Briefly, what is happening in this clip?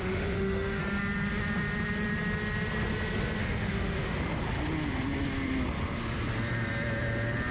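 Rotax Max 125cc two-stroke kart engine at full throttle on a flying lap, heard from on board. Its pitch climbs steadily down the straights and falls away sharply under braking for each corner, several times over.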